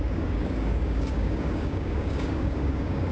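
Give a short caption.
Loud, steady low mechanical rumble, such as street traffic or a nearby machine, with a few faint ticks on top.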